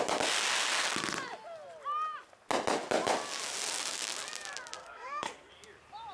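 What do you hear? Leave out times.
Consumer fireworks going off.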